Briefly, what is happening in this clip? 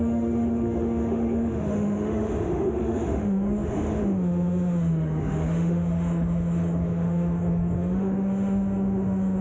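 Jet ski engine running at speed with a steady drone, over the rush of water and wind on the microphone.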